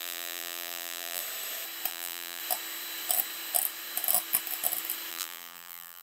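Electric hand mixer running steadily, its twin wire beaters whipping egg whites in a ceramic bowl, with a few light clicks. Near the end the motor is switched off and winds down, its pitch falling as it fades out.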